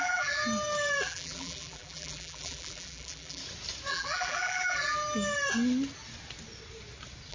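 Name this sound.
rooster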